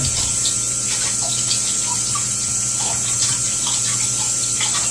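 Kitchen tap running steadily into a sink while hands are rinsed to wash off flour, with small splashes.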